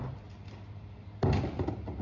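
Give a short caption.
International garbage truck with a McNeilus rear-loader body idling while recycling bins are tipped into its hopper: a few knocks.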